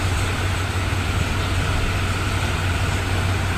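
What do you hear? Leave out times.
Diesel locomotive engine idling with a steady low drone.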